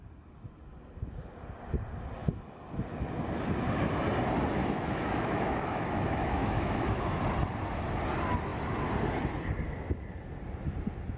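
Two coupled ICE high-speed trainsets passing at speed. The rush of wheels and air swells over about three seconds, holds, and fades after about ten seconds.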